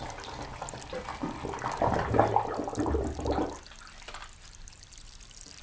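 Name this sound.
bath tap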